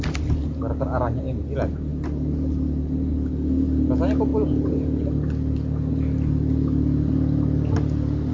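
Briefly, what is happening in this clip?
Small wooden fishing boat's engine running at a steady speed.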